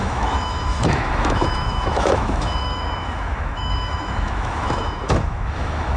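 Small clicks and knocks of a car's interior as a hand works at the dashboard, the sharpest click near the end as the glovebox latch is pulled. Under them runs a low steady rumble, with faint high steady tones coming and going.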